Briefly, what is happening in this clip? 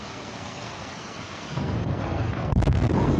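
Burning oxygen station blowing up, recorded on a phone: a steady rushing noise.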